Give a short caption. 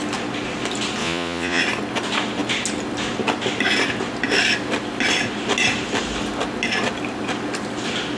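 Metal fork scraping and clinking against a plate while scooping up macaroni salad, with soft chewing in between: a quiet, irregular run of small clicks and scrapes.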